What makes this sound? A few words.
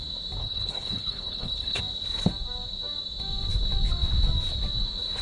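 insects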